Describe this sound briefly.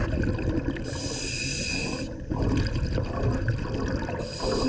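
A scuba diver breathing through a regulator underwater.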